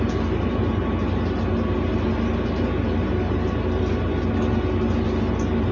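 A steady motor hum with an even whirring noise from a running kitchen appliance, with a few faint light ticks over it.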